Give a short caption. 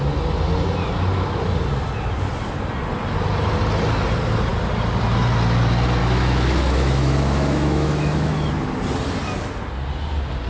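Road traffic at a city junction.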